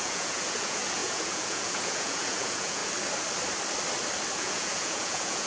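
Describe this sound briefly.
A shallow mountain stream running over rocks, a steady, unbroken sound of moving water.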